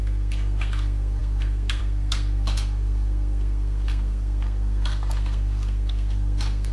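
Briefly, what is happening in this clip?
Typing on a computer keyboard: irregular bursts of keystrokes, entering code. Under the keystrokes runs a steady low electrical hum.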